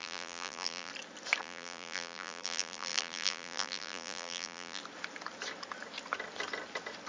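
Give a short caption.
Golden retriever puppy eating dry kibble from a ceramic bowl: a quick, irregular run of small crunches and clicks.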